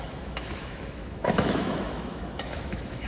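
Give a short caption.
Badminton doubles rally.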